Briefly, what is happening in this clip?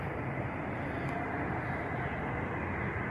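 Steady low outdoor rumble of the city's background noise, with no single sound standing out.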